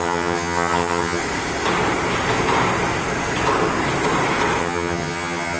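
Steady workshop background noise with faint, indistinct voices.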